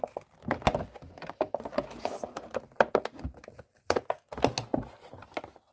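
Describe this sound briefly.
Clear plastic blister packaging crinkling and crackling in irregular bursts as it is handled and pried open by hand.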